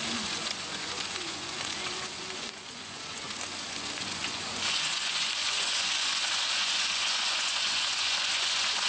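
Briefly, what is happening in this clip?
Beef ribs and steak pieces sizzling on a hot round griddle pan.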